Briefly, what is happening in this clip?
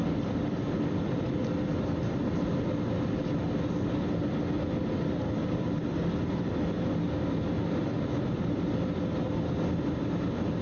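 Steady cabin noise inside an Airbus A320neo with CFM LEAP-1A engines: an even, loud drone of engines and airflow with a constant low hum of several tones, unchanging throughout.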